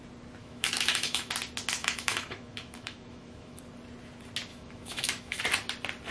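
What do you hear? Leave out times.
Clear plastic wrap being peeled and torn off a new iPhone box, crinkling in quick crackles. The crackling comes in two spells.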